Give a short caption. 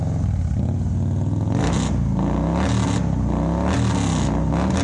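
A 2016 Victory Vision's V-twin running through freshly fitted Arlen Ness Big Honkers exhaust tips.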